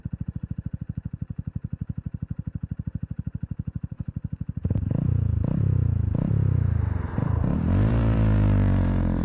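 Honda CBF motorcycle with an aftermarket Akrapovič exhaust idling with an even, fast pulse, then revved in several short blips about five seconds in. It then pulls away under hard acceleration, loud and continuous, its pitch dipping and climbing again.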